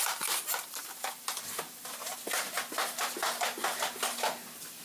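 Two quick runs of sharp clicks, about four a second: one that stops about half a second in, and another from about two and a half to four and a half seconds in.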